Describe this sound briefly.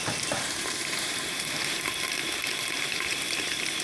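Paste of onion, garlic and green chilli sizzling in hot ghee in an aluminium degchi: a steady frying hiss with scattered crackles.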